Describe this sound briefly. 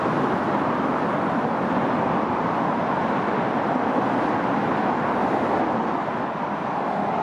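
Steady road traffic noise from passing cars in a city.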